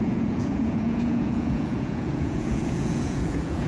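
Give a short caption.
Passenger coaches of an express train rolling past, a steady rumble of wheels running over the rails.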